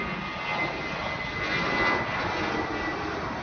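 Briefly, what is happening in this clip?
Jet engines of a twin-engine airliner climbing out after takeoff.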